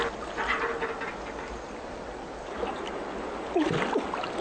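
River water splashing and plopping as a person swims through it: soft splashes at first, then from about three-quarters of the way in, loud short plops about twice a second with each stroke.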